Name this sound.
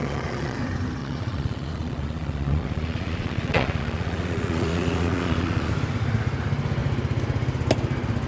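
vehicle engine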